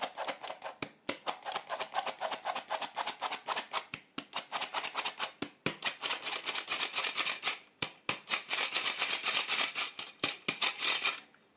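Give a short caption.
Hand-operated metal flour sifter being worked over a glass bowl, a rapid, steady clicking of its mechanism as flour is sifted onto cake batter.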